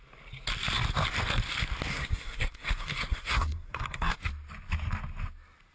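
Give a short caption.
Ski-Doo E-TEC two-stroke snowmobile engine revving with the sled stuck in deep powder, snow and clothing scraping over the helmet camera.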